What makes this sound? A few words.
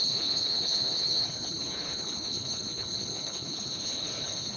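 insects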